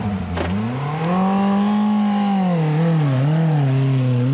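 Super Formula car's 2.0-litre turbocharged four-cylinder engine running again after a stall, revving up as the car pulls away from the pit box. The pitch climbs in the first second, holds, then wavers up and down a few times near the end.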